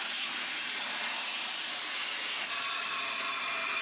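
Steam locomotive letting off steam: a steady rushing hiss, with a faint pitched note joining it after about two and a half seconds.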